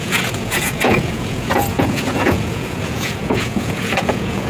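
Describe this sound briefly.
Sharp metallic clinks and knocks from handling an engine belt pulley, belt and tools.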